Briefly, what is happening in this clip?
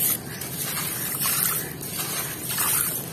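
Hands crumbling lumps of dry sand-cement and crushed stone. Grit, sand and small stones trickle and patter onto a gravel heap in a dense run of gritty crackles and rustles.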